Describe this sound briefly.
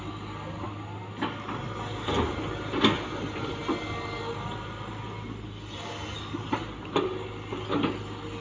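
Tata Hitachi hydraulic excavator's diesel engine running steadily under load, with repeated sharp clanks and scrapes as the bucket digs, drags and levels soil.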